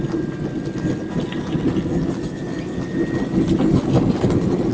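Car driving slowly along a dirt road, heard from inside the cabin: steady engine and road noise with a few small knocks.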